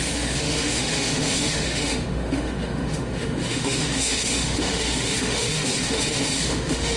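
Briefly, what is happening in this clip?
Hand-cranked stovetop popcorn popper turning in a steel pot on an electric coil burner.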